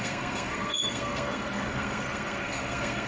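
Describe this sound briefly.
Steady gym background hum.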